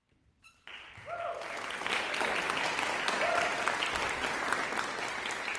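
Audience applauding, starting about half a second in and dying away near the end, with a couple of short calls from the crowd.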